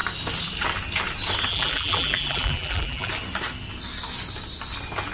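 Wire whisk beating cake batter in a stainless steel bowl: quick, irregular clicks and scrapes of the wires against the metal, with a thin, steady high tone behind them.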